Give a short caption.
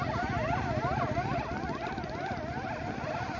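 Several police vehicle sirens sounding together in a fast up-and-down warble, overlapping at different rates, over a low rumble of engines and road wind.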